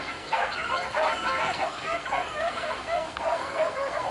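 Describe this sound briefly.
A pack of beagles baying together on a rabbit's trail, many voices overlapping continuously: the dogs are running the rabbit by scent.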